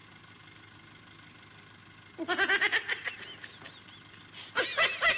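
Golden retriever whining and yelping excitedly in quick, high, rising-and-falling cries while being held on a stay. A short run of cries comes about two seconds in, and a longer one starts about four and a half seconds in.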